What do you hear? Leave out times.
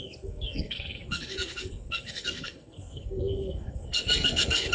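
Wild birds chirping and calling over and over in the bush.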